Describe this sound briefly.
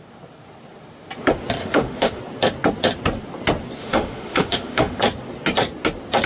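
Repeated sharp blows of a hand tool striking wood, in irregular runs of several strikes with pauses between, over a steady background hiss.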